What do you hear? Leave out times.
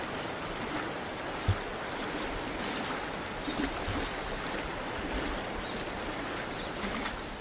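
Steady rush of a shallow river flowing over a gravel bed, with insects chirping in short, evenly spaced high pulses over a thin, steady high tone.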